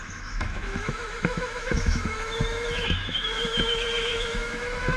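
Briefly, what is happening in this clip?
Go-kart running through corners, its motor note rising in pitch as it picks up speed, with occasional knocks and rattles from the kart.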